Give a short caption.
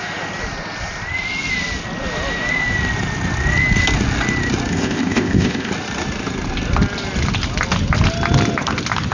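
Moki/Mark M210 35 cc engine of a giant-scale RC P-51 Mustang model running throttled back as it lands and rolls out on grass, with a faint wavering whine.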